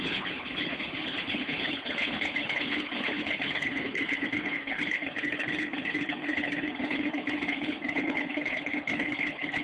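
Built 406 cubic-inch small-block Chevy V8 idling with a lumpy, uneven beat from its big roller cam.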